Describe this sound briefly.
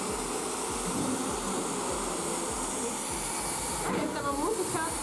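Handheld hair dryer running steadily, a constant blowing hiss as it is worked over hair with a round brush.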